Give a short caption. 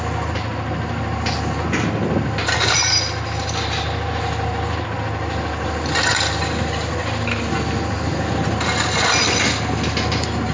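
Diesel engine of a Caterpillar wheeled scrap handler running steadily while its grapple loads a gondola rail car, with several loud crashes of scrap metal.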